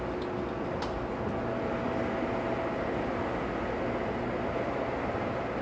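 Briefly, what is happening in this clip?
Train running along the line, heard from on board: a steady running noise with a few held tones, and wheels clattering over the rails.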